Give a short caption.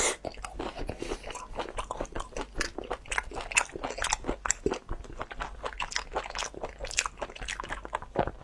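Close-up biting and chewing of large shell-on tiger prawns, with many sharp crunches and cracks of shell throughout.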